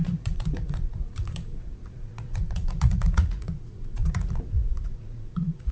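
Typing on a computer keyboard: a run of irregular keystrokes as a name is entered into a text field.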